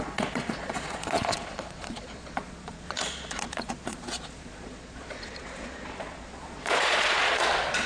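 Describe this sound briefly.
Handling noise from a handheld camera moving around a gym.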